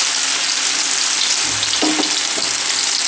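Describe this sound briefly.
Marinated chicken pieces sizzling in hot oil in a frying pan.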